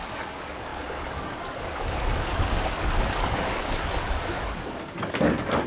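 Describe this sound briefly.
Steady rush of wind and sea around a sailboat under way on the open ocean.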